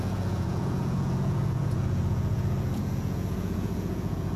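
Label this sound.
boat engine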